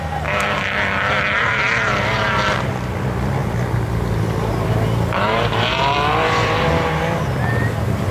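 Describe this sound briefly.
BMW E30 rally car's engine revving hard, its pitch rising and falling through gear changes as it passes close by on loose gravel.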